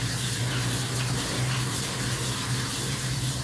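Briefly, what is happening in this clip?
Foamy sponge scrubbing an aluminium pot lid.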